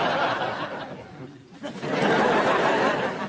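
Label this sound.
audience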